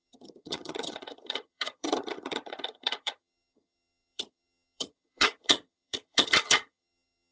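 Small magnetic metal balls clattering and rattling as handfuls of them are pressed together, then about ten separate sharp clicks in the second half as pieces snap into place.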